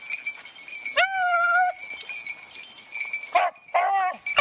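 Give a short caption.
Pack of beagles yipping and baying in short bouts with pauses between them, while nosing the ground for rabbit scent.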